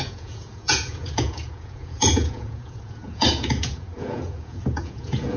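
A spoon clinking and scraping against a glass bowl while a salad dressed with yogurt is stirred: irregular sharp clicks, a few of them loud, over a low steady hum.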